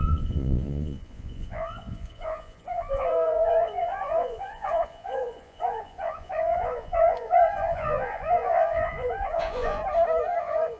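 A pack of beagles baying in full cry, several voices overlapping, typical of hounds running a rabbit. It starts about one and a half seconds in and keeps going, after a low rumble of wind or handling noise on the microphone.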